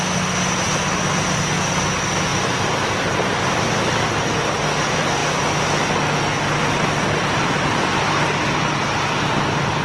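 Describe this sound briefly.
Ultra-class mining haul truck running as it drives past, a steady heavy engine rumble with a thin high-pitched whine over it.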